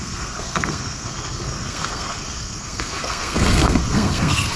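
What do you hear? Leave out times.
Wind rumbling on the microphone of a kayak out on the water, with water lapping at the hull.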